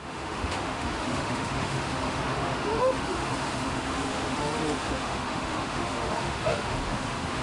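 Sportfishing boat's engine running steadily under way, with wash from the wake and wind over the open deck, fading in at the start.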